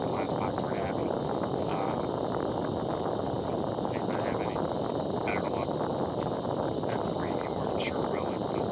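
Steady rushing noise inside a vehicle cabin, with faint light ticks scattered throughout.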